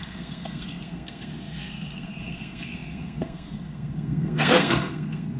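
Dry rolled oats being dropped by hand into a plastic bowl on a kitchen scale: faint rustles and light patters, with one louder, brief rush of oats about four and a half seconds in.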